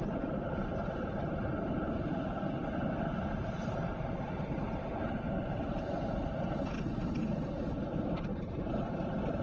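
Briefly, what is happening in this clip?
Wind rushing over an action camera's microphone, mixed with the hum of mountain bike tyres on asphalt, during a descent at about 35 km/h. Steady, loud and even, with no change in pace.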